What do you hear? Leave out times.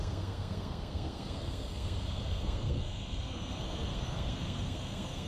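A floatplane's propeller engine running, with a high whine that drifts slowly in pitch, heard over the steady rush of a moving boat's engine, wind and water.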